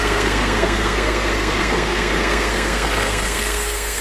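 Waste-vegetable-oil centrifuge motor and spinning bowl running steadily at speed with a constant hum. A higher hiss joins about three seconds in, as the feed valve is opened and oil starts to feed into the bowl.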